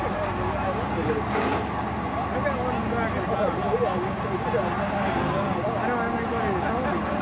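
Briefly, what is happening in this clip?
Diesel pickup engine idling while hooked to a pulling sled.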